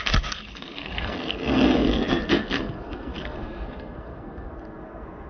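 Rustling and scraping of gear being handled by hand: a sharp knock just under half a second in, then a louder scraping rustle with a few clicks around one and a half to two and a half seconds in, over a steady hiss.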